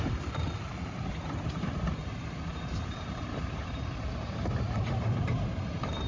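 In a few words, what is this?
garbage truck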